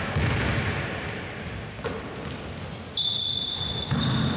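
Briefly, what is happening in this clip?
Basketball bouncing on a hardwood gym floor, each knock echoing in the hall.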